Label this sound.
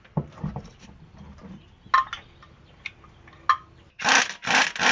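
impact wrench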